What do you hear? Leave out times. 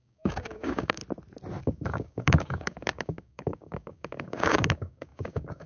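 Close handling noise.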